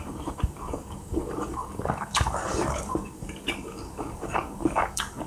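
A person chewing a soft mouthful of siomay, a steamed shrimp-and-chicken fish-paste dumpling with peanut sauce. It comes through as faint, scattered small mouth clicks and smacks, close to a clip-on microphone.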